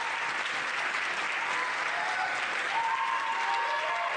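Audience applauding steadily, with a few voices cheering and whooping over the clapping.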